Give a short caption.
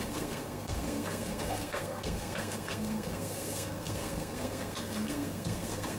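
Long thin wooden rolling pin rolling and knocking on a floured wooden counter as phyllo dough is wound around it and rolled out, giving irregular clicks and taps.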